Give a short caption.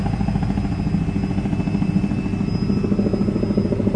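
Helicopter turbine engine and rotor running steadily, with a constant high-pitched turbine whine over a low drone.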